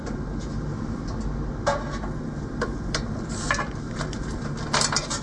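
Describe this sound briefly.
Scattered metallic clicks and clinks of a hand wrench working the mounting bolts of a CFM56-5B variable bleed valve, irregularly spaced, over a steady low hum.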